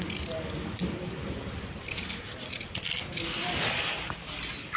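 Low background noise with a few scattered faint clicks and light knocks.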